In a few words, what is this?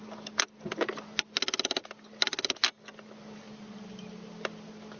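electric drill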